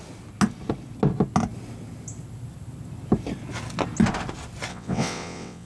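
Scattered sharp clicks and knocks, the loudest about four seconds in, with a brief rustle a second later: handling noise as a hand reaches up to the oil drain valve and hose under the pickup.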